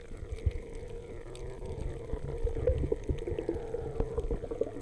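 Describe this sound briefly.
Muffled underwater sound picked up by a submerged camera: a low rumble of moving water with scattered clicks and a steady hum.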